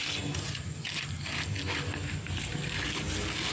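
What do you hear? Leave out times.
Wet mud squelching and crackling as it is disturbed around an eel, with irregular clicks and a few short wet bursts.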